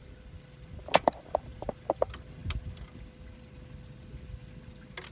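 A run of sharp clicks and light knocks as a small crappie is unhooked from a jig by hand, bunched about a half to two and a half seconds in, with one more near the end, over a faint steady hum.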